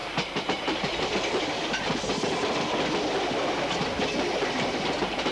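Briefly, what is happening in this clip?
Electric Underground train passing at track level: wheels click over the rail joints in a quickening rhythm as it comes close.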